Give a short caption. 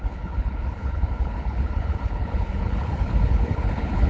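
Three NR-class diesel-electric freight locomotives approaching. A low engine rumble with a steady high whine grows steadily louder as they near.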